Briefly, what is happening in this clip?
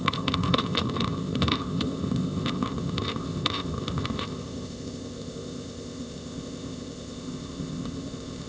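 Fiat Panda Cross driving slowly through snow, heard from the cabin: a steady low engine and road rumble, with many short crackles and knocks as the tyres crunch over snow and the car jolts on the uneven track.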